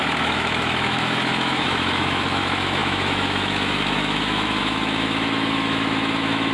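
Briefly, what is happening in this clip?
New Holland 3037 NX tractor's diesel engine running while it pulls a loaded trolley through mud.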